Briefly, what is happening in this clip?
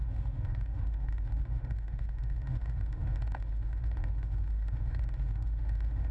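Steady, loud low wind rumble and rolling road noise picked up by a GoPro on the handlebars of a cyclocross bike in motion.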